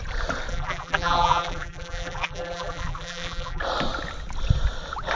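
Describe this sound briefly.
Water splashing and trickling at a river's edge, with irregular rustling and a few dull knocks.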